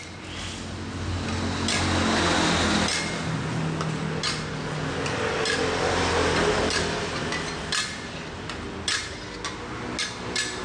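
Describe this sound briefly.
Metal spatula clanking and scraping against a steel wok as chicken soup is stirred, with swells of hissing from the steaming, boiling wok.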